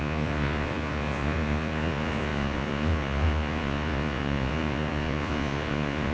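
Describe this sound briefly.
New York City subway train, an R160 car, running along the track: a steady rumble with a low, constant hum.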